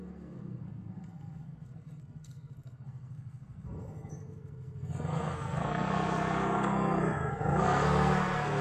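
Motor vehicle passing on the street: its engine runs throughout and grows much louder about five seconds in, staying loud near the end.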